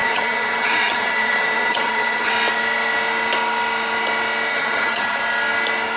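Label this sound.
surface grinder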